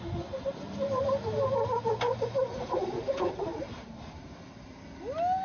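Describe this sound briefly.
Jeep Wrangler Rubicon climbing a steep slickrock ledge under load.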